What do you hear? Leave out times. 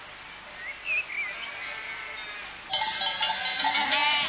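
A flock of sheep bleating, with the bells on their collars clanking as they move.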